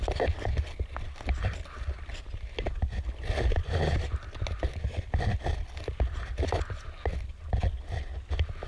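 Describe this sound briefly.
Paddling strokes from an inflatable kayak: the paddle blades dip and splash in the water, with irregular sharp clicks and knocks, over a steady low wind rumble on the microphone.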